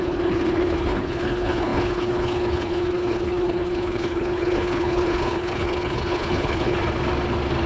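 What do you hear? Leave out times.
Class 31 diesel-electric locomotive moving off at low speed, its engine running steadily with a constant mid-pitched drone over a low rumble.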